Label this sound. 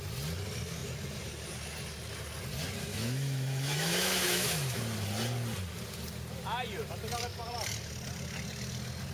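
car engine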